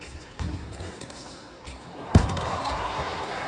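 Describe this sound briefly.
Table tennis ball clicking off the rackets and the table during a rally.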